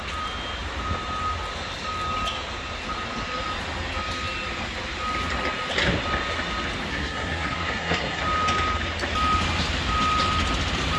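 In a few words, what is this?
reversing alarm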